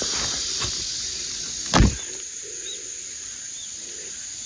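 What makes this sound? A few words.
cicada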